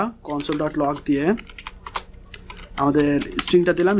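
Typing on a computer keyboard: a run of quick key clicks, clearest in the middle, with a man talking over the start and the end.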